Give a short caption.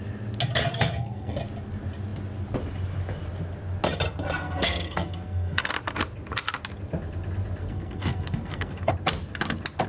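Kitchen utensils and containers clinking and clattering in scattered knocks.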